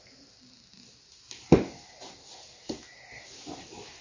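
Handling sounds in a quiet room: one sharp thump a little before halfway, a softer knock about a second later, and faint small knocks near the end.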